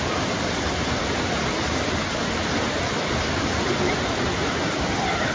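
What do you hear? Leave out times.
Waterfall: falling water rushing in a steady, even hiss.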